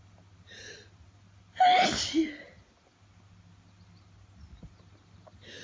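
A person sneezing from hay fever: a faint breath drawn in, then one loud sneeze about two seconds in that trails off with a smaller second burst. Another faint breath in starts near the end.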